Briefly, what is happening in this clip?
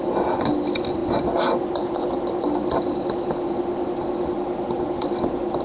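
Scattered clicks and taps of small plastic parts being handled and pried as a handheld device's top screen is taken apart, over a steady hum.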